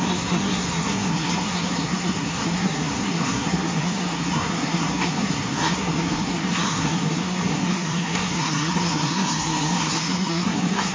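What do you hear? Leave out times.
JCB 3DX backhoe loader's diesel engine running steadily under load while the hydraulic backhoe digs into soil.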